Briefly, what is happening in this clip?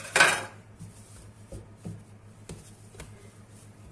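Hands dividing bread dough and setting the pieces down on a granite countertop: scattered soft taps and knocks.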